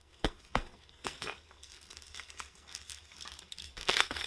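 Plastic packaging crinkling and rustling as wrapped packs and boxes of supplies are handled, with two short sharp knocks about half a second in and a louder rustle near the end.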